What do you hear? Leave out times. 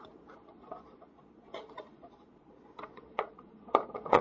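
Plastic lid of a Frisk Keep Wet palette being fitted onto its tray and pressed shut: soft handling rustles.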